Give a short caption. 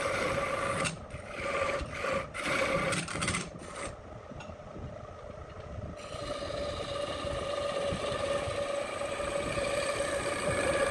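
Wood lathe spinning a wooden disc while a hand-held turning tool cuts it: a rasping scrape of the tool on the wood over a steady motor hum.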